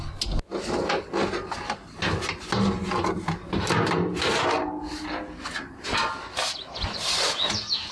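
Front panel of a Whirlpool front-loading washing machine being pulled off its frame: an irregular run of knocks, clicks and scraping of panel against cabinet, with a sharp knock about three and a half seconds in and a longer scrape near the end.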